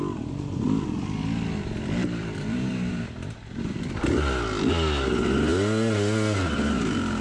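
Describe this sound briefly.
Yamaha YZ two-stroke dirt bike engine heard from the rider's seat, revving up and dropping back again and again in short throttle bursts while riding a rough trail.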